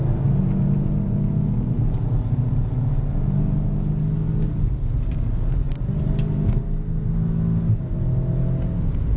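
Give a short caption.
Audi S3 8V's ABT-tuned 2.0-litre turbocharged four-cylinder pulling hard at high revs, heard inside the cabin. The engine note climbs and drops back repeatedly with gear changes of the DSG gearbox and lifts of the throttle.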